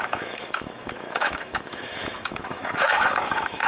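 Handling noise from an airsoft shotgun being worked on while its stock screw is unscrewed: small clicks and rattles of plastic and metal parts, with louder rustling scrapes about three seconds in and again near the end.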